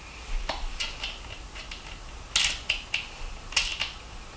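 Small screw and nut clicking and tapping against a clear acrylic panel as they are fitted together by hand: about ten irregular sharp clicks.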